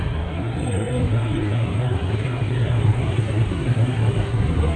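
Steady low mechanical hum under a constant rushing noise, with no breaks.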